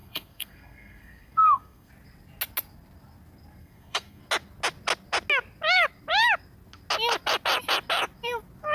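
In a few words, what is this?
parakeet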